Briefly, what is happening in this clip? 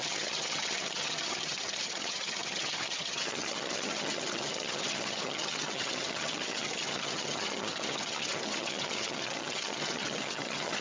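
Hail and heavy rain pelting down, a dense, steady clatter of countless stones and drops striking. Its loudness steps up or down a few times.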